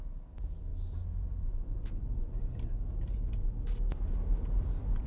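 Low, steady rumble of an SUV's engine and running gear heard from inside the cabin, growing fuller about a second in, with a few light clicks.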